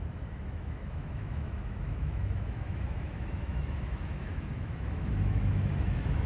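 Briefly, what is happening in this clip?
Street traffic noise.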